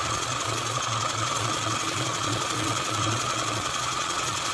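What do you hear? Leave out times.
Small Sterno-fired vertical oscillating toy steam engine running steadily, giving a fast, even mechanical ticking.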